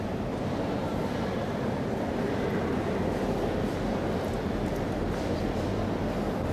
paris, notre dame, inside church
Interior Atmosphere in the Nave of Notre Dame in the early afternoon - the church reverbance echoing the steps and talks of the tourist visitor inavsion
international cityscapes - social ambiences and topographic field recordings